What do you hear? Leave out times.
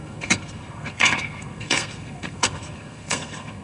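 Steel garden hoe blade chopping into hard, lumpy soil, breaking up the clods.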